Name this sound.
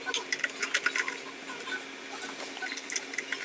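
camera handling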